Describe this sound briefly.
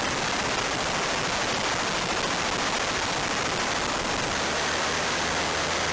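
A small aircraft's engine heard from on board under heavy wind rush.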